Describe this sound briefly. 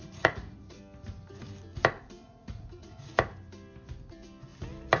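Chef's knife slicing a Korean zucchini into rounds on a wooden cutting board.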